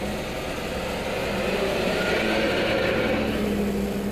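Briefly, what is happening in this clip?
Car engine accelerating away from a green light, heard from inside the cabin.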